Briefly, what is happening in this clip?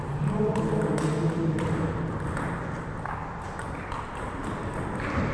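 Table tennis rally: a celluloid-type ping-pong ball clicking off rubber bats and bouncing on the table.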